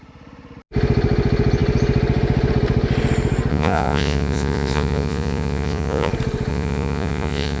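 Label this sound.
scooter engine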